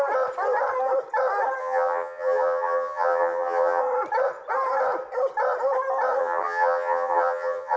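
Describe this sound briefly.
Two coonhounds barking treed at the base of a tree.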